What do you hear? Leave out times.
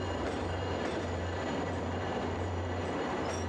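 MBTA F40PH-3C diesel locomotive pulling in with its bell ringing steadily.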